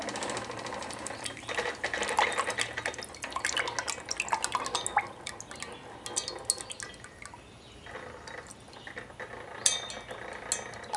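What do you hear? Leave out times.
Hot steel blade plunged into a can of quench water: a sudden loud sizzle and crackle of boiling water that slowly dies away as the blade is held and moved in the water.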